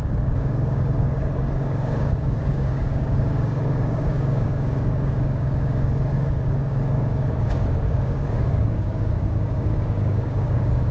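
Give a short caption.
Honda Deauville 650's V-twin engine running steadily under way, heard from the front of the moving motorcycle.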